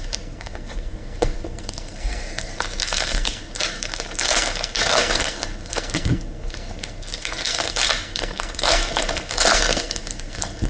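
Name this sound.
foil wrapper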